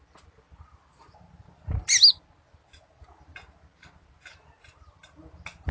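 Caged purple-throated sunbird (kolibri ninja) giving two short bursts of sharp, squirrel-like chattering calls, about one and a half seconds in and again about five and a half seconds in, each opening with a low thump.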